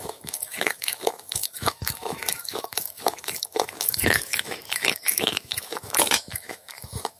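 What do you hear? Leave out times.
Crunching and chewing of broken fired-clay pot pieces coated in a white cheese dip.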